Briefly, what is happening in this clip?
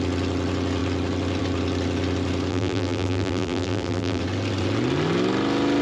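Drag-race car engine holding a steady speed.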